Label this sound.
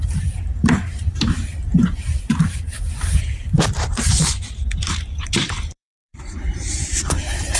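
footsteps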